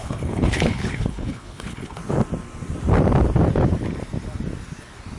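Wind buffeting a phone's microphone, a loud uneven rumble that surges a few times, with indistinct voices in the background.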